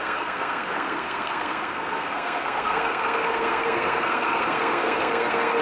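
KAI CC 201 diesel-electric locomotive moving slowly while shunting, its engine running steadily and growing gradually louder as it nears. A steady hum comes in about two and a half seconds in.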